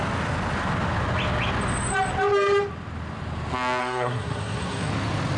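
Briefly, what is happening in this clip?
Scania trucks' V8 diesel engines running as the trucks drive past, with one engine rising in pitch as it pulls away.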